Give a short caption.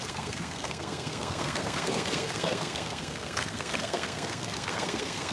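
Shallow mountain creek rushing over rocks: a steady, unbroken rush of water.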